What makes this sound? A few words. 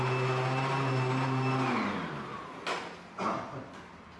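vacuum cleaner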